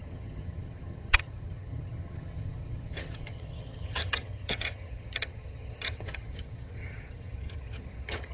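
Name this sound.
chirping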